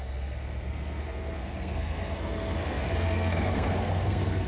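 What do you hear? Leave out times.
Class 69 diesel locomotive passing under power.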